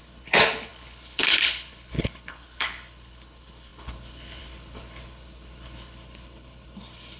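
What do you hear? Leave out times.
Kitchen handling noises while sugar is measured out.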